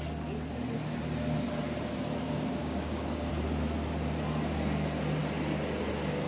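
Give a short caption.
WAP-7 electric locomotive and its coaches rolling past along the platform: a steady low hum over the continuous running noise of the train.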